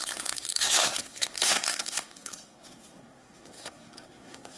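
Foil hockey-card pack wrapper being torn open and crinkled by hand, a crackling rustle for about two seconds. After that it goes quiet but for a few faint ticks as the cards are handled.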